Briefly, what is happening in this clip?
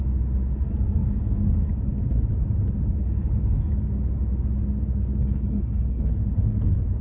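A moving car's road and engine noise heard from inside the cabin: a steady low rumble.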